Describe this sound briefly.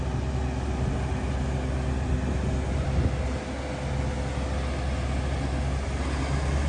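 Diesel engines of a New Holland combine harvester and a John Deere tractor with a grain cart running steadily.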